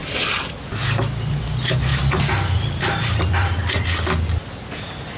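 A kitchen knife chopping spinach leaves on a wooden chopping block, with sharp, uneven knocks of the blade on the wood about every half second to a second. A low hum runs underneath and stops about a second before the end.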